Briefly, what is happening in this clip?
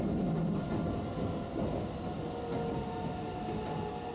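Meitetsu 2200 series electric train heard from on board.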